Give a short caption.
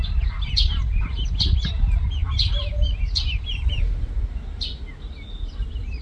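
Rural outdoor ambience: small birds chirping throughout.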